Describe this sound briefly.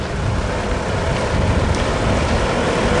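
A bus approaching on a wet road: engine rumble and tyre hiss growing steadily louder.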